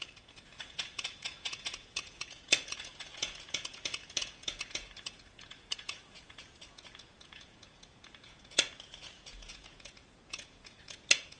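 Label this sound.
paintball gun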